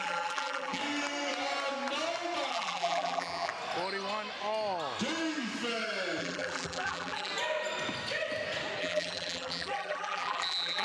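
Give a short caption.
Basketball being dribbled on a hardwood gym floor amid the voices of players and spectators, echoing in the gym.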